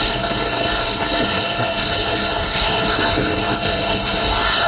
Speech > Conversation / Crowd
normal noisy conversation
In a noisy real background of a street people talking ang some juice making machine engine is making sound. This was recorded with CPPlus IP Camera with in-built mic.
ambience, ambient, field, real, recording, street